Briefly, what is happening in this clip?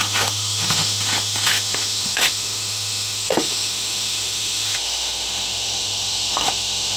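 Steady high-pitched insect chorus, with scattered clicks, taps and scrapes of stone and mortar being worked by hand.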